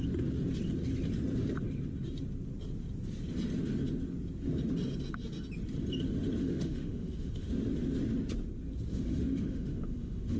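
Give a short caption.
Small wheels of a loaded two-wheel hand truck rolling over rough concrete.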